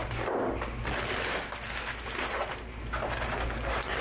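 Plastic wrapping crinkling and rustling as it is pulled open inside a cardboard box, in an irregular run of crackles with a sharp crackle about half a second in.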